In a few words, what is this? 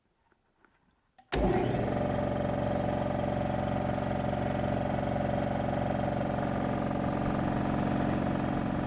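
air compressor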